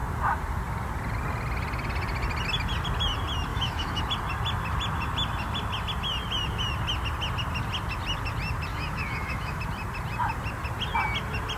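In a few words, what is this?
shorebird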